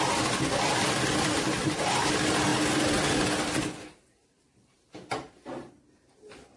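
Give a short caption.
Sewing machine stitching fabric.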